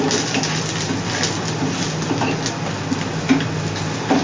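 Egg paratha frying gently in ghee on an iron tawa, a faint steady sizzle, with a sharp clack of a steel spatula against the tawa right at the start and a few light ticks after.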